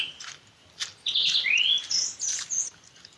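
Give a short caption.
Birdsong: a quick run of short arched chirps mixed with sharp clicks.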